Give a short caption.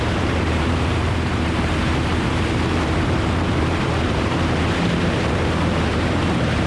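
Single-engine light aircraft's piston engine and propeller running at take-off power through the take-off roll, lift-off and climb: a loud, steady drone with a broad rushing noise over it, heard from outside on the engine cowling.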